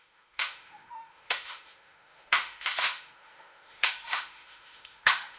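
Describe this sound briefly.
A heavy knife strikes a coconut's fibrous husk in a string of sharp chops, about seven blows.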